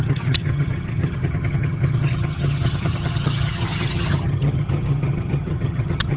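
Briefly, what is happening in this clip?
Small boat engine running steadily at low revs.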